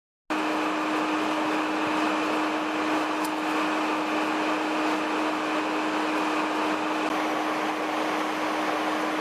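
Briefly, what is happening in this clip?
Steady roar of a jet airliner's cabin in flight.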